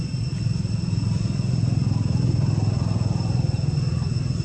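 Low engine rumble of a motor vehicle, swelling about one and a half seconds in and easing off again, with a steady high-pitched whine throughout.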